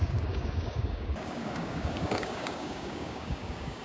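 Wind buffeting the microphone: a heavy low rumble for about the first second, then lighter, with a couple of faint clicks a little past the middle.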